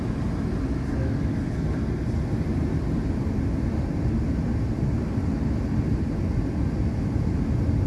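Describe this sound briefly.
Steady low rumble of airport terminal background noise.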